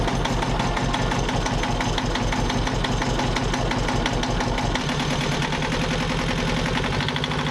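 Sailboat's inboard engine running with a fast, even pulse, its note changing about five seconds in. The engine sits on broken mounts, held up only by rope lashings and an old winch motor jammed in beneath it.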